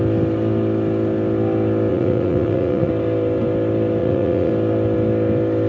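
Outboard motor pushing a wooden canoe at steady cruising speed, a constant even drone, with water rushing along the hull.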